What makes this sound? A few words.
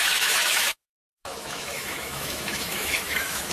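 frying food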